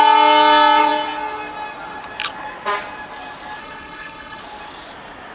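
Diesel locomotive horn sounding one loud blast of several pitches at once. It stops about a second in and dies away, followed by two brief sharp sounds and a faint hiss.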